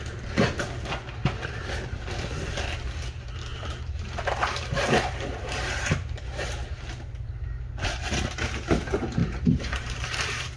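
Packaging of a 2021 Bowman Platinum trading-card mega box being handled: cellophane wrap crinkling, cardboard flaps and the inner box sliding and scraping, then foil card packs rustling. The sound is a string of light, scattered rustles and sharp clicks.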